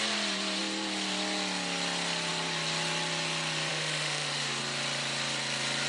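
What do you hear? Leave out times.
Jeep CJ's engine running hard under load as it ploughs through a mud pit.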